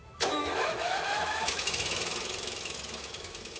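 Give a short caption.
A click.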